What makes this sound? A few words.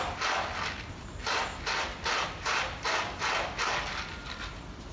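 plastic tub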